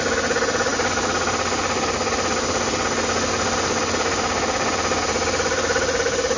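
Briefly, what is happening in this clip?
Kubota ER 470 combine harvester running steadily while it unloads threshed rice through its auger into a grain bag, with a steady high whine over the engine.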